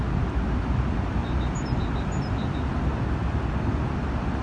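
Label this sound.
bird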